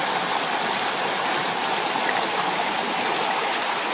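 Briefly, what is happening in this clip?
Steady, even rush of running water from a stream.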